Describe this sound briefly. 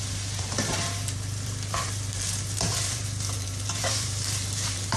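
Garlic fried rice sizzling in a nonstick frying pan while a slotted turner stirs it, with irregular clicks and scrapes of the turner against the pan over a steady frying hiss. A low steady hum runs underneath.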